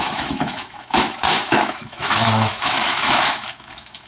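Clear plastic wrap around a small server crinkling and rustling in irregular bursts as it is pulled open, with a few sharp clicks.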